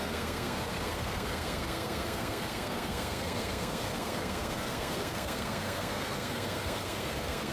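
Mountain stream rushing and splashing over rocks in small cascades, a steady, unbroken rush of water.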